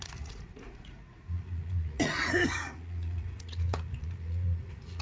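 A person coughs once, a short harsh burst about two seconds in, over a low steady hum, with a few light clicks of cutlery.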